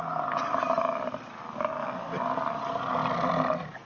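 American bison bellowing: two long roars with a short break about one and a half seconds in, the second one fading out just before the end.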